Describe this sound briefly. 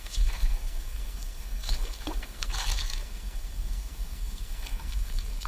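Hooked chain pickerel splashing and thrashing at the water's surface beside a kayak: several short splashes.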